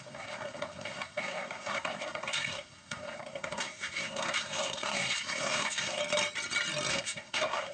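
Gram-flour batter being rubbed through a perforated steel boondi ladle with a second metal ladle, the scraping of metal on metal over the sizzle and crackle of the drops frying in hot oil. It grows louder about two seconds in.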